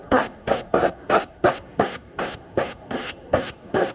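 Gravity-feed airbrush spraying in short, rapid bursts of hiss, about three or four a second, as the trigger is pressed and released over and over.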